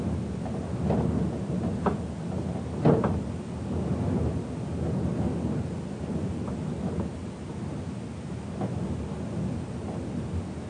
Soundscapes > Indoors
rome-tone with wind outside. gusts, shutters.